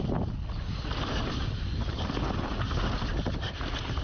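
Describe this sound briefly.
Mountain bike being ridden: a steady rush of wind on the microphone with rolling noise from the bike.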